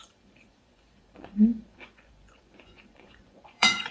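A person chewing a mouthful of noodle soup, with soft mouth clicks and a brief hum about one and a half seconds in. Near the end, metal cutlery strikes the ceramic bowl with one sharp clink and a short ring.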